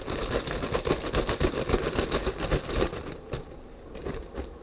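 Plastic zip bag crinkling and rustling as it is handled, a rapid crackling for about three seconds, then a few separate light clicks.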